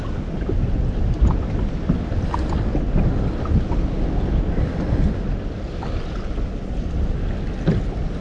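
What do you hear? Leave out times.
Steady low wind-and-water noise on an open boat deck on choppy water, with a few faint clicks and knocks scattered through.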